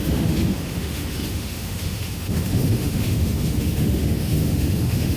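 Steady rain falling, with a low rumble of thunder underneath.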